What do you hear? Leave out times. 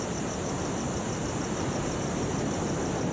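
Crickets trilling steadily over the wash of ocean surf.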